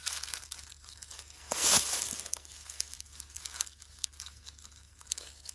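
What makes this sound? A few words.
dry leaves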